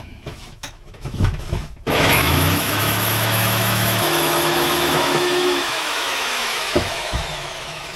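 An electric power saw starts up about two seconds in and cuts through a flooring plank for a few seconds, then is switched off and winds down with a falling whine. A few knocks near the end.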